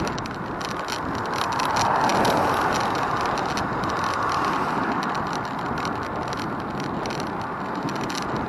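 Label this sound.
vehicle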